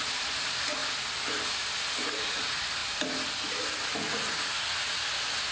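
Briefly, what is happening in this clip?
Raw buffalo meat chunks frying in hot oil in a kadai.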